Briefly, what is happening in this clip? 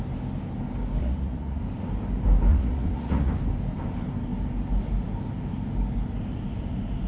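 Stockholm Metro C30 train running through a tunnel, heard from inside the car: a steady low rumble of wheels on rails.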